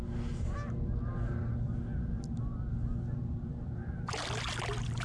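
Water splashing and sloshing against a kayak's side starting about four seconds in, as a released northern pike kicks free at the surface, over a steady low hum. A few faint honks, like distant geese, sound in the first second or so.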